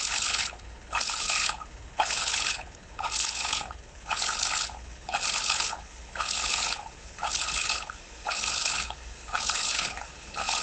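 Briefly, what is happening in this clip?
Okka Turkish coffee machine brewing.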